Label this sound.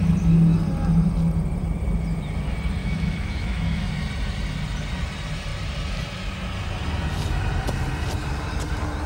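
rumble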